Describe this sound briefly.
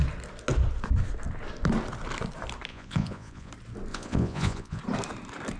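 Cardboard shipping box being opened by hand: flaps and the plastic wrapping inside rustling and crinkling, with irregular knocks and taps against the table.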